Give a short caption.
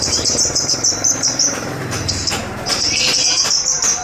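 A caged kemade songbird singing in full voice.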